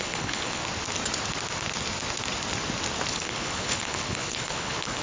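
Campfire crackling: irregular sharp pops and ticks over a steady low hiss.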